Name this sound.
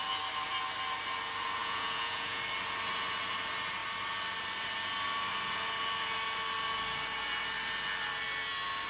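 circular saw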